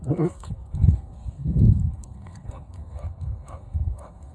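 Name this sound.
dog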